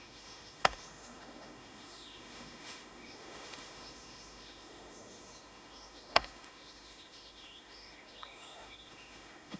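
Two sharp wooden clacks of a croquet mallet striking a ball, about five and a half seconds apart, with small birds chirping throughout.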